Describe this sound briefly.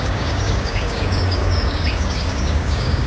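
Small birds chirping and twittering, busiest through the first two-thirds, over a steady low rumble of the surrounding city.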